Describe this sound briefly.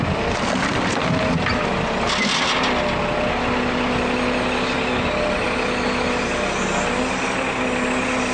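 Log forwarder's engine and hydraulic crane running steadily, its pitch wavering a little as the crane moves under load.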